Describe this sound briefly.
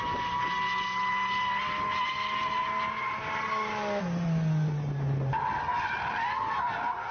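Porsche 718 Cayman GT4 RS's 4.0-litre flat-six engine revving hard on track, with sustained tyre squeal as the car slides through corners. It starts with two short runs that build and cut off abruptly.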